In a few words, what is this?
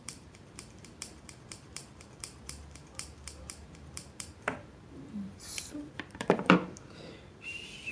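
scissors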